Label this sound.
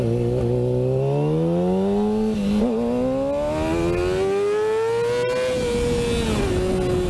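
motorcycle engine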